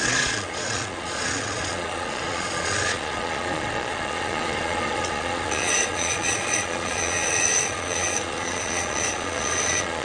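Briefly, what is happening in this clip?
Wood lathe running while a hand-held turning chisel cuts into a spinning wooden table-leg spindle, a steady scraping of steel on wood over the lathe's hum.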